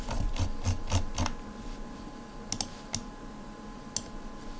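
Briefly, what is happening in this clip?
Computer mouse clicking: scattered single clicks.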